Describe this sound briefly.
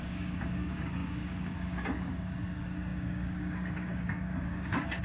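Kobelco SK200 excavator's diesel engine running at a steady pitch, with scattered sharp clanks and knocks from the working machine.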